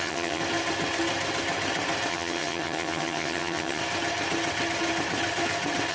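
Sewing machine running continuously while free-motion embroidering, its needle stitching in a rapid, even clatter over a motor hum that drops out and returns as the speed changes.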